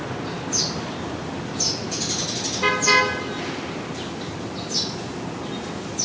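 A small bird chirping outdoors: short, high, falling chirps about once a second over a steady background hum of traffic. About two and a half seconds in there is a brief vehicle horn toot, and near the end a short burst of noise.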